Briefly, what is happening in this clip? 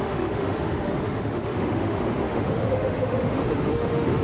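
Storm wind and heavy seas heard from a ship's deck: a loud steady rushing and rumbling with a constant drone under it, broken by a few sharp knocks as waves break over the bow.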